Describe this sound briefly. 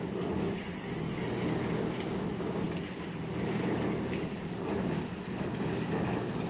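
Concrete mixer running steadily, its drum turning with a constant hum, with scrapes and clinks of crushed stone being scooped into buckets over it.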